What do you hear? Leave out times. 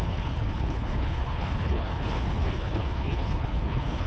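Heavy wind buffeting on the microphone from riding a 72-volt electric bike at high speed, with a thin, steady electric-motor whine running underneath.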